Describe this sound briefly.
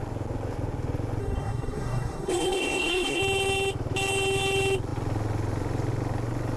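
KTM Duke 390 motorcycle riding along, its engine and the wind making a steady low rumble.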